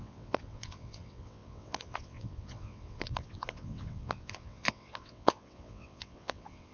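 Wind buffeting the phone's microphone as a low, fluctuating rumble, with irregular sharp ticks and taps scattered through it.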